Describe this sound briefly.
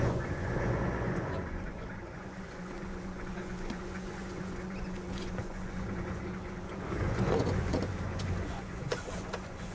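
A vehicle engine idling with a steady hum while lions feed on a buffalo carcass close by.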